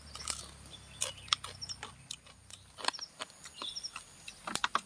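Roasted freshwater crabs being bitten and broken apart by hand: a string of sharp, irregular cracks and crunches of charred shell, the loudest few near the end. Small birds chirp faintly in the background.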